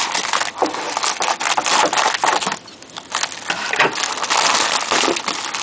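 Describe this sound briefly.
Plastic bubble-padded mailer crinkling and rustling as hands handle it and pull it open.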